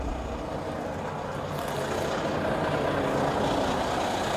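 A heavy goods vehicle's diesel engine running steadily.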